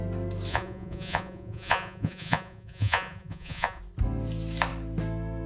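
Kitchen knife chopping vegetables on a cutting board, slicing an onion near the end: about ten crisp knocks of the blade meeting the board, irregularly spaced.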